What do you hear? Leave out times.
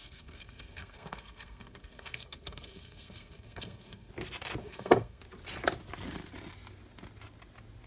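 Pages of a printed plastic-model instruction manual being handled and turned by hand.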